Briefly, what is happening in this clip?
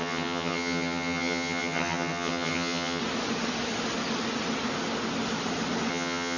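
Steady mechanical hum of the card slitting and collating machine.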